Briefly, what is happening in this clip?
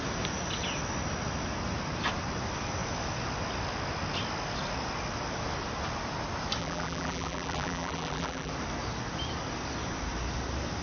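Steady high chirring of insects over a faint background hiss, with a few light clicks.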